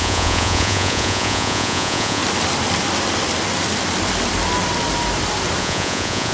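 Steady rushing of running and splashing water from water-park play features, an even hiss with no breaks.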